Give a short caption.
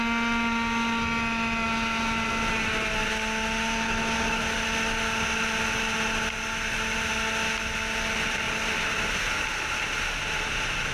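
Race-tuned scooter engine on track, its revs rising and falling several times through the corners.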